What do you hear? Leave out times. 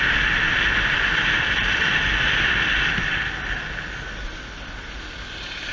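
Riding noise from a Yamaha YBR125 motorcycle, heard through a helmet-mounted action camera: a steady hiss of wind and road noise over the low hum of its single-cylinder four-stroke engine.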